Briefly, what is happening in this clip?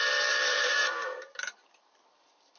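Scroll saw running steadily with a constant hum, its reciprocating blade cutting thin plywood.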